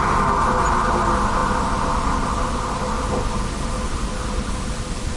Recording of a Panasonic NV-J30HQ VCR.
pack, recording, vcr, vhs, cassette, retro, tape, loop